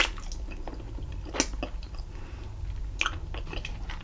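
A person chewing a mouthful of balbacua, a pork-feet stew, close to the microphone, with a few short, sharp mouth clicks at uneven intervals.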